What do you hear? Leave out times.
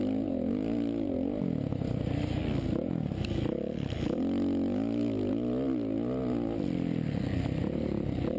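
Honda CRF450R four-stroke single-cylinder motocross engine at race pace, the revs climbing and dropping over and over with the throttle and gear changes.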